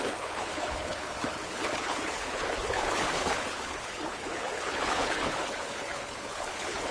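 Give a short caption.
Icon A5 RC seaplane's motor and propeller whining as it throttles up off the water.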